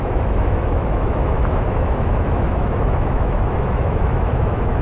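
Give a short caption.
Steady rushing noise of wind and sea with a deep rumble underneath, growing gradually louder.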